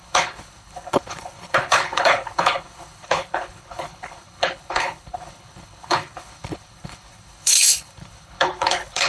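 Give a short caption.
Screwdriver turning out the small screws that hold the front panel of a 1970s Pioneer TX-8500 II tuner: a string of irregular light clicks and taps.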